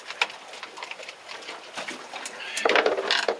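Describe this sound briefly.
Scattered knocks and clicks as a yellowtail is handled and pinned against a boat's deck for dispatching.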